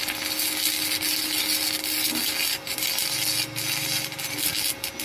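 Stick (MMA) welding arc crackling and spitting steadily as an electrode burns along a steel bar, fed by a small inverter welding machine, with a faint steady hum underneath. The rod is damp and had shed some of its flux coating; it has now burned past that stretch and runs smoothly.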